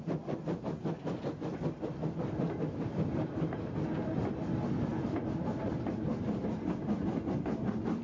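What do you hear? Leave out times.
Steam locomotive and its train of wagons passing close by.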